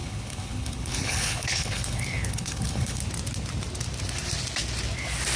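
Small open fire of dry sticks and twigs crackling, with a few sharp pops about a second apart.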